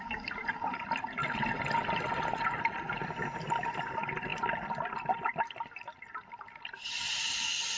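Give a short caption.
Scuba regulator breathing underwater.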